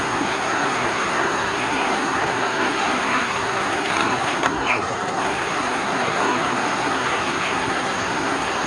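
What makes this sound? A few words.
ambience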